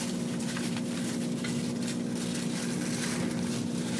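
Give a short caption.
Cabin noise inside an ICE high-speed train as it runs along the line: a steady low hum with a held drone, and scattered faint clicks and ticks.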